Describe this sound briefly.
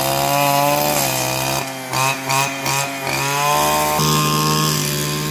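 Petrol brush cutter engine cutting dry grass and brush.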